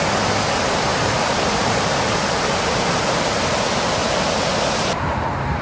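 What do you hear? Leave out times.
River water rushing over a low dam spillway: a steady, even rush.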